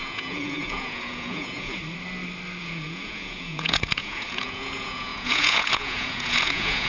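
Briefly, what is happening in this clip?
Racing jet ski engine running hard, its pitch rising and falling with the throttle, over a rush of water and spray, with a few sharp knocks as the hull hits the chop. Heard from a helmet-mounted camera.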